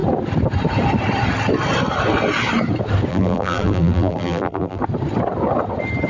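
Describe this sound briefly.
Ride noise from the back of a moving motorcycle: wind rushing over the phone's microphone together with engine and road noise.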